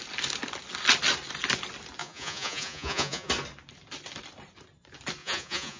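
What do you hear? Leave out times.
Paper packaging of an airmail parcel being handled.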